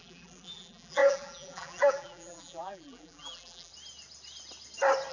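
A dog barking twice, about one and one and a half seconds in, with a few quieter calls after, then more barking near the end.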